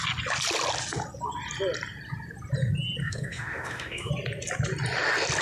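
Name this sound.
water splash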